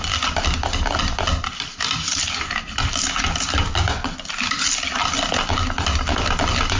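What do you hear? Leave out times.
Wire whisk beating thick cream cheese batter by hand in a stainless steel bowl.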